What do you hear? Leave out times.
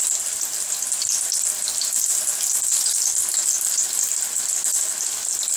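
Sweet potato toffees deep-frying in a pan of hot oil: a steady, crackling high-pitched sizzle.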